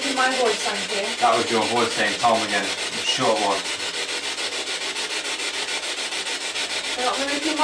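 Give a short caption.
Ghost-hunting spirit box sweeping radio stations: a steady hiss of radio static broken several times by short snatches of voice, which the investigators take for spirit replies such as "I'm here".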